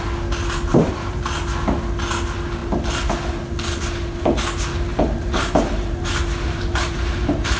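Scissors snipping repeatedly through a large sheet of fabric, about two cuts a second, as pattern pieces are cut out along traced lines. A faint steady hum runs underneath.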